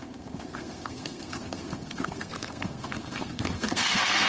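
Footsteps on the ground: a string of light, irregular knocks, with a louder burst of hissing noise about three and a half seconds in that lasts about a second.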